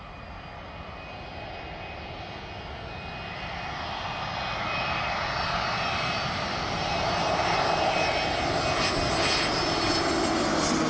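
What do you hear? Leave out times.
Fixed-wing aircraft flying past.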